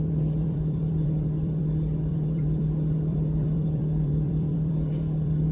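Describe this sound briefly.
A steady low hum with a few fainter tones above it, unchanging throughout: background room tone.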